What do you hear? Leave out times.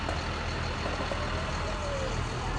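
A heavy military cargo truck's diesel engine running low and steady as it rolls slowly past, with people talking in the background.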